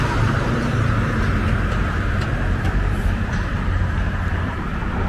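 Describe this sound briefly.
Heavy diesel truck engine idling steadily, a low hum, with road traffic passing by.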